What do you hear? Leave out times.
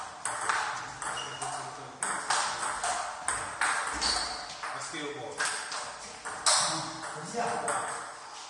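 Table tennis ball being hit back and forth with rubber-faced bats and bouncing on the table during rallies: a quick, irregular run of sharp clicks, with voices talking underneath.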